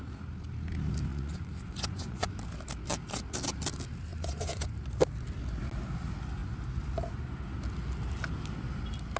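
Sealing tape being peeled off the hatch of a model boat: a quick run of crackling rips about two seconds in, then a single sharp click, over a steady low rumble.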